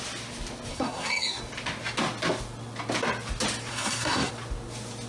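Refrigerator door opened and a mixing bowl handled into the fridge: a series of irregular knocks and thumps, with a short squeak a little over a second in and a steady low hum underneath.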